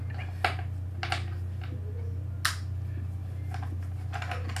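Scattered sharp clicks and taps of a screwdriver and small plastic parts on an airsoft rifle's plastic body during disassembly, about six in all, over a steady low electrical hum.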